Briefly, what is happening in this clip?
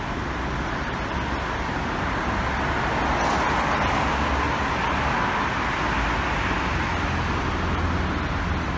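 Steady background hiss of an empty railway station platform.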